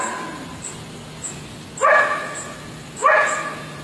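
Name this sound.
animal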